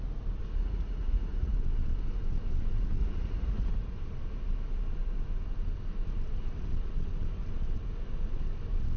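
A moving car's road noise with wind buffeting the microphone: a loud, steady low rumble.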